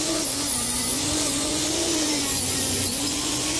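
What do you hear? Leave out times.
Electric angle grinder with an abrasive disc grinding rust and muck off a metal trolley frame. The motor starts abruptly and runs loudly, its whine wavering and dipping in pitch as the disc is pressed against the metal.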